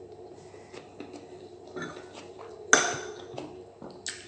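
A sharp clink on a ceramic dinner plate about three seconds in that rings briefly, with a smaller clink just before the end and faint soft taps of fingers working rice and egg on the plate in between.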